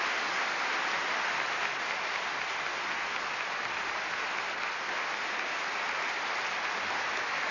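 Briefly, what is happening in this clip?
Concert hall audience applauding: after a brief hush.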